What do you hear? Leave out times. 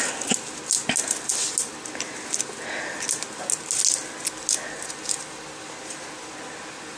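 Timneh African grey parrot feeding at its cups: irregular sharp beak clicks and small crunches.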